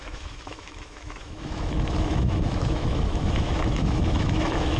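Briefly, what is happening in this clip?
Wind buffeting the camera microphone on a mountain bike riding fast along a dirt road, mixed with the rumble of the tyres on the dirt.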